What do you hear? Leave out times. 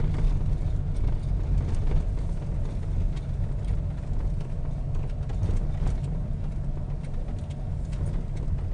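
Renault Trafic van driving slowly over a rough, broken road, heard from inside the cab: a steady low rumble of engine and tyres with scattered knocks and rattles from the bumps.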